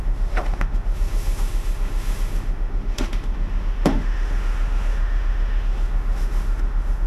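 Ship's machinery running, a steady low hum with an even throb. A few knocks and rustles come from a backpack being rummaged and a plastic toolbox being lifted out; the loudest knock is about four seconds in.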